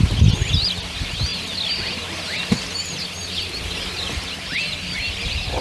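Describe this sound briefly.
Many small birds chirping, a steady chorus of short rising and falling calls.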